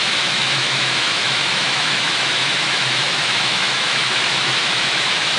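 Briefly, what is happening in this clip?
Steady rush of a mountain stream flowing over rocks.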